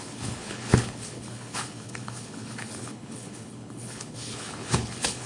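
Sneakers being put on and laced: a few sharp knocks of the rubber soles on a hardwood floor, the loudest near the start and near the end, with soft rustling from the laces and a faint steady low hum underneath.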